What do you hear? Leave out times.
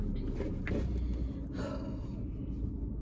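Car engine idling in the cabin just after being started.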